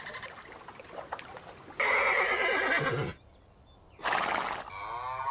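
A horse neighing, followed near the end by a cow giving one long moo that rises and then falls in pitch.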